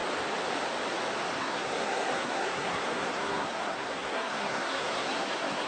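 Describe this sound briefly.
Sea waves breaking over a rocky shore in a steady rush of surf, with no letup.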